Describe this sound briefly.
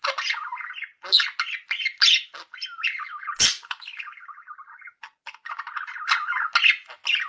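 Budgerigar warbling and chattering on and on, broken by frequent short, sharp chirps.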